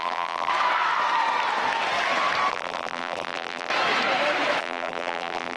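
Audience applauding, with some cheering voices in the crowd; the applause eases slightly near the end.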